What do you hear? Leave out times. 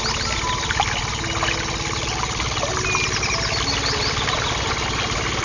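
A small motor runs steadily with an even buzzing hum, driving a miniature water pump as water pours into a tank.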